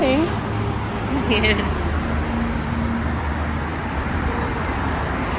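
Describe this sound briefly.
Steady road-traffic noise from cars and buses on a city street, with a few brief snatches of passing voices.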